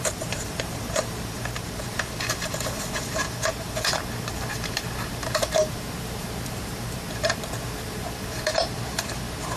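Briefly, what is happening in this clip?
Hard plastic hamster cage parts clicking and knocking as they are handled and fitted together.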